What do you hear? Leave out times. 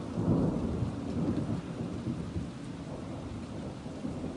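Thunder rumbling in long rolls over steady rain.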